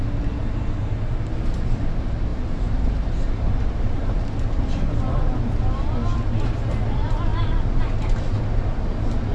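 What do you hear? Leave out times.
Low, steady drone of a Solaris Urbino IV 18 articulated bus's engine and drivetrain heard from the driver's cab, growing louder as the bus moves off and picks up speed.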